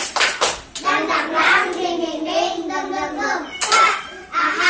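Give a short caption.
Voices of a group of young children and a woman, with several sharp hand claps among them.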